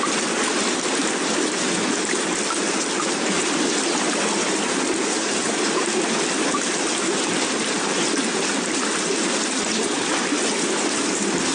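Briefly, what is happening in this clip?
Steady rushing water noise, even and unbroken, like rain or a flowing stream, with no separate splashes or wave surges.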